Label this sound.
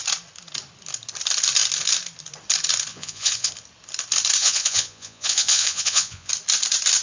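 puzzle cube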